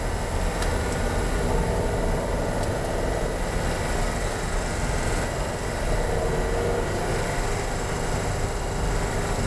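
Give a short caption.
Steady engine and tyre noise heard inside a vehicle driving a rough, muddy unpaved lane.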